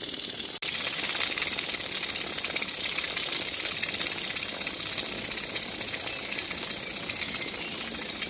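Stuart ST oscillating model steam engine running on steam: a fast, even patter of exhaust beats over a steady steam hiss. It is ticking over gently on low boiler pressure.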